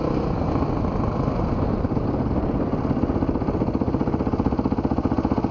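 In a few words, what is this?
motorcycle engine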